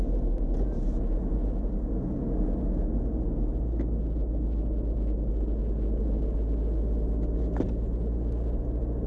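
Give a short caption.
Chip-tuned Škoda Octavia 1 1.9 TDI four-cylinder turbodiesel running steadily under way, heard from inside the cabin with a heavy low road rumble.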